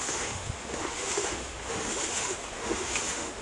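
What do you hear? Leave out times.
Small waves lapping against an inflatable boat on choppy lake water.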